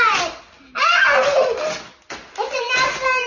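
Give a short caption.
A young girl's high-pitched voice making long, drawn-out sounds with no clear words, in two stretches with a short pause between them.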